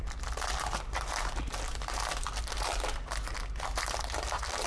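Clear plastic bags crinkling and crackling as they are handled and opened by hand. The bag holds a bundle of smaller plastic bags of diamond-painting drills.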